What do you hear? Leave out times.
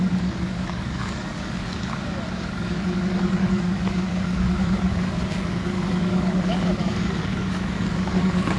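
A vehicle engine idling steadily with a low, even hum, with faint voices in the background.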